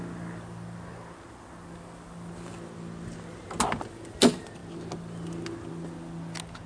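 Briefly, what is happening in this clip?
Nissan Primera front door handle pulled and the latch releasing.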